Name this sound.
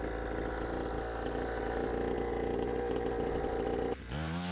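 dirt bike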